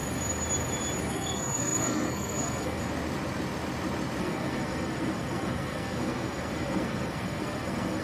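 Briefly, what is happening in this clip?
On-board sound of a 1999 NovaBus RTS transit bus: its Cummins ISC inline-six diesel running steadily, heard from inside the cabin.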